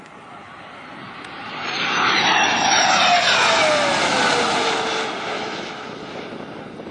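JF-17 Thunder jet fighter's single turbofan passing close as it comes in to land. The rush of engine noise swells to a loud peak about two seconds in, with a whine that falls in pitch as the jet goes by, then dies away.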